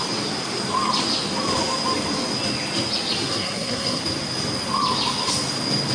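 Steady high-pitched insect drone, with short chirps every second or so.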